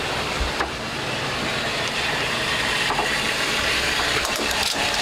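Steady machinery hum and hiss from the boat's running equipment, with a low thump about half a second in and a few light knocks near the end as someone climbs down into a hatch compartment.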